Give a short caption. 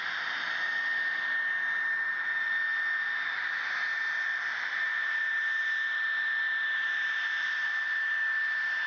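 De Havilland Venom's Ghost turbojet whining.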